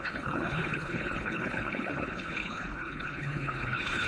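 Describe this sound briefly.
Scuba regulator breathing heard underwater.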